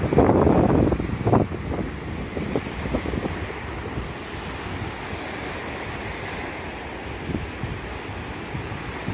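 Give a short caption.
Sea surf breaking and washing up a sandy beach.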